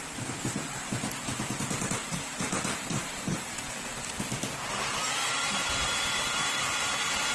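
Quick metal clicks and knocks as the strapping-tool tension motor's gear end is worked by hand in a vise. About four and a half seconds in, a heat gun switches on and runs with a steady blowing hiss and a thin whine, heating the motor housing.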